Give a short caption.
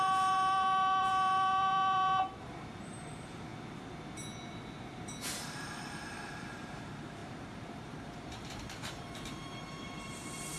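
Kintetsu 6422-series electric train, its underfloor traction equipment renewed, pulling out.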